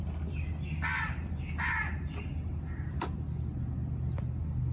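A crow cawing twice, about a second apart, over a steady low hum, followed by a single sharp click.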